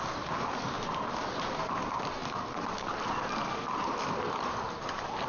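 Horses' hooves clip-clopping on stone paving as a horse-drawn chariot moves, with many irregular hoof strikes.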